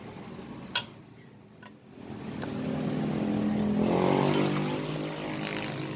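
A passing vehicle engine: a hum that swells over about two seconds, peaks, then fades away. A few light metallic clicks sound before, during and after it.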